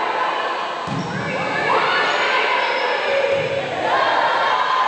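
Volleyball rally in a gymnasium: players and spectators shouting and cheering, with a couple of thuds of the ball being hit, about a second in and near the end.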